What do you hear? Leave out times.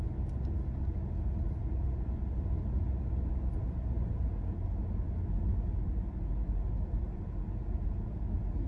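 Steady, loud low rumble of a car heard from inside its cabin.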